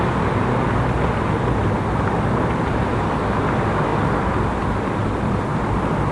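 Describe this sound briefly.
Flamant-class patrol vessel under way: a steady low engine hum with the rush of its bow wave and wind on the microphone.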